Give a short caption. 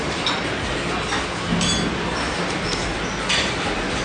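Restaurant ambience.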